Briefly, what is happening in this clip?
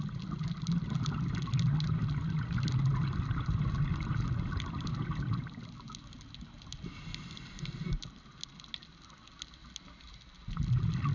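Scuba diver breathing underwater through a regulator, with long stretches of gurgling exhaled bubbles.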